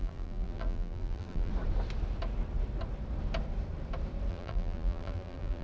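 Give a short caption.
A car rolling at walking pace over snow, heard from inside the cabin.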